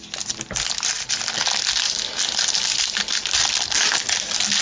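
Foil trading-card booster packet crinkling and crackling as it is handled and opened, a dense run of sharp crinkles lasting nearly the whole time.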